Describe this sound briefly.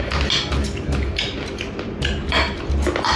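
Metal spoons clinking and scraping against stainless steel bowls while eating, in irregular short clicks with a few louder knocks.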